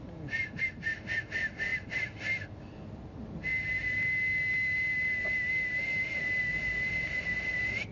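High-pitched whistle tones: a quick run of about eight short pips, about four a second, then one long steady whistle held for about four seconds that flicks slightly upward as it stops.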